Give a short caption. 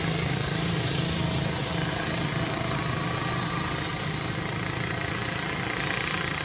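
Steady low rumble of background noise, even in level throughout.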